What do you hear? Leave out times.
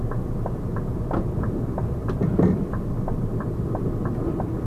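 Stationary truck's diesel engine idling, heard from the cab.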